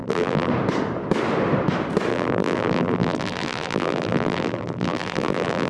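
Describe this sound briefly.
Fireworks display.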